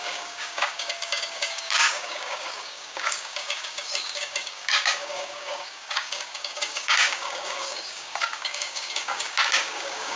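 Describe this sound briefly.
A flat metal bar being rolled through a hand-cranked homemade three-roller bender: a steady metallic scraping and creaking as the rollers turn.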